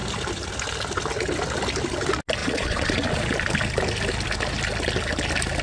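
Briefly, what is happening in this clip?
Water from a hose tap trickling and pouring into a plastic-lined pit; after a cut, live fish splash in the shallow water of the tarp pool.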